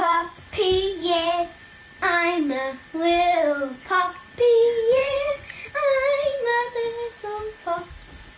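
A child singing a short tune in a run of brief sung phrases that wander up and down in pitch, stopping about a second before the end.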